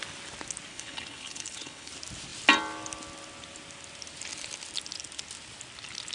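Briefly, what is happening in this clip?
Hot oil sizzling steadily as batter-coated chicken liver fritters deep-fry in an iron kadai.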